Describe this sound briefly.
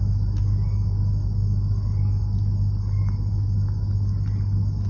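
Night insects trilling in a steady high-pitched chorus over a steady low hum, with a few faint scattered clicks.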